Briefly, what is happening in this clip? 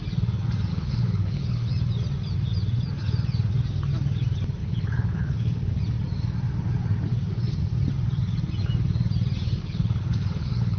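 Steady low hum, with small birds chirping over it and a few faint clicks.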